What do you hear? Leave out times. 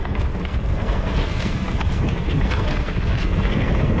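Mountain bike rolling fast over dirt singletrack, heard from the handlebars: knobby Maxxis Minion DHR tyres crunching over the trail with a constant rattle of small clicks and knocks from the bike, over a steady wind rumble on the microphone.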